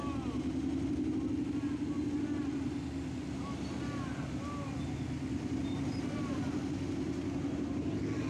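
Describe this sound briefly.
Tri-axle coach bus's diesel engine fitted with a racing exhaust, running with a deep, steady rumble as the bus manoeuvres slowly.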